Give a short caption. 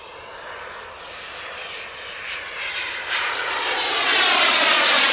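Radio-controlled model Hawker Hunter jet making a fly-past.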